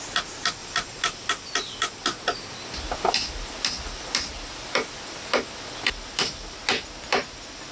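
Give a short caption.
Hammering on bamboo and timber joints.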